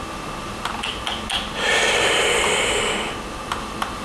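A few quiet, sharp clicks from working a computer, about four within half a second around a second in, followed by a soft hiss lasting about a second and a half.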